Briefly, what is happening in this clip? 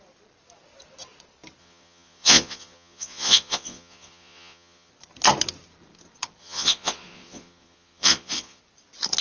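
Spring-loaded desoldering pump (solder sucker) snapping over and over as it is worked on solder joints.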